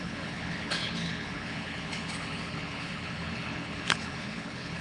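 Turntable ladder fire truck's engine running steadily, with a couple of sharp metallic clinks, the loudest about four seconds in.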